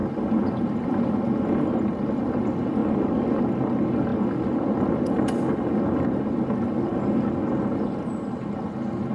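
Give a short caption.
Steady rush of wind over a bicycle-mounted camera's microphone, mixed with the road and tyre noise of a road bike riding at speed.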